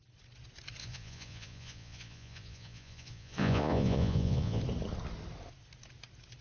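Coal fire crackling in a stove, with a sudden loud rush of sound about three seconds in that fades away over the next two seconds.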